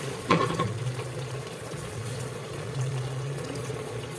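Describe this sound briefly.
Tomato paste frying in hot oil in a metal pot, sizzling steadily, louder in two stretches, with a few brief knocks of a wooden spoon stirring against the pot.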